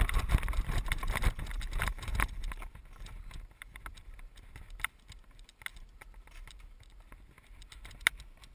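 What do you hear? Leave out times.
Mountain bike rolling down a dirt trail, close to the camera.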